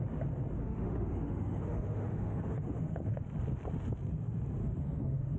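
Wind buffeting the microphone of a cyclist's camera while riding, over a steady low rumble of traffic, including a bus alongside and motorcycles. A few faint clicks about three seconds in.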